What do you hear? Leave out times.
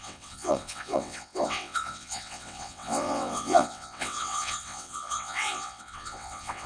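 A herd of goats and sheep bleating again and again.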